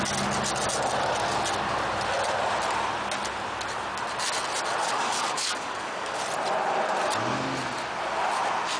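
Rushing noise of passing road traffic that swells and fades several times, with an engine hum at the start, over many small scattered clicks and crunches of a dog tugging at a deer carcass in snow.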